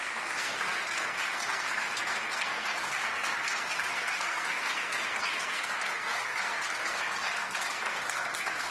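Audience applauding, a steady wash of many hands clapping.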